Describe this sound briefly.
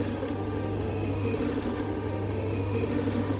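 Sachet packing machine (form-fill-seal) running: a steady mechanical hum with faint, regular clicking.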